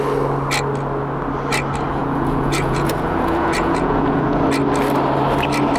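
Low steady drone of two held tones with soft ticks about once a second, and more tones joining in the second half, as in a film's ambient score.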